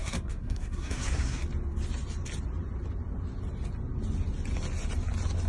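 Crinkling and scratchy rustling of a 3-ply disposable face mask's nonwoven fabric layers being peeled apart by hand, in short irregular crackles over a steady low hum.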